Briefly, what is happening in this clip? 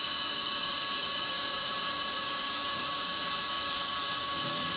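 CNC milling machine's spindle running with flood coolant spraying as an end mill makes light flattening passes in a steel part.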